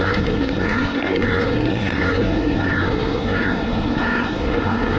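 A crow cawing over and over in an even series, about one short caw every two-thirds of a second, over a steady low hum. A short knock comes near the end.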